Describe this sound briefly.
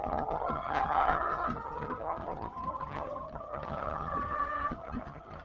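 A flock of Lohmann Brown laying hens clucking, with many overlapping calls throughout.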